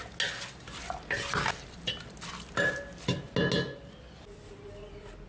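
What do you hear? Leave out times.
A wooden spatula mixing beef chunks, onions and spice powder in a metal pressure cooker pot: irregular scraping strokes and sharp knocks of the spatula against the pot.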